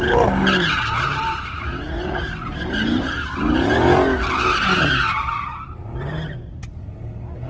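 A car engine revving up and down again and again, with tyres screeching throughout, as in a burnout or donuts; it dies down about five seconds in.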